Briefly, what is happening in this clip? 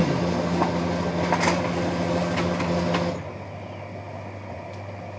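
Desktop printer printing a page.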